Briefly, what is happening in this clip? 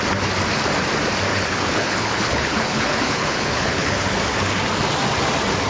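Steady rush of a mountain headwater stream, an even hiss of flowing water.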